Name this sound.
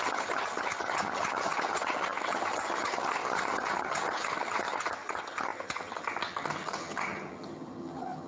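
audience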